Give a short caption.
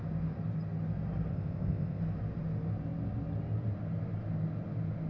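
John Deere tractor's diesel engine running steadily, heard from inside the cab while plowing snow.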